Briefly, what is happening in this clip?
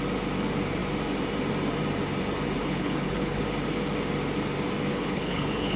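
Madrid Metro series 7000 train pulling in and coming to a stop.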